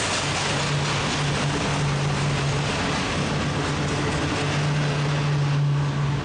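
Double-stack container train passing close by: the steady rolling rumble of its wells cars' wheels on the rails, with a low hum that fades in and out.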